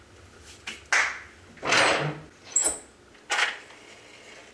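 A match struck four times against a matchbox in quick scratches about a second apart, the first the loudest, before it catches alight.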